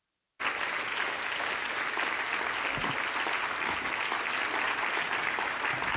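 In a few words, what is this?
applause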